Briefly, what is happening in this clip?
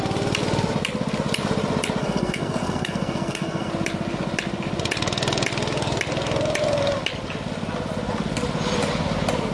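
Small go-kart engine running as the kart weaves through a cone slalom, its pitch rising and falling with the throttle. A series of sharp ticks runs through most of it.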